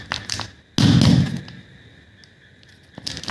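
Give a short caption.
Crinkling and crackling of a Kinder Joy egg's plastic packaging and foil lid being handled and peeled open.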